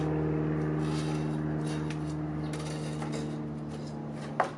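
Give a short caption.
A steady engine drone slowly fades under light clattering as a wooden stud wall frame is handled.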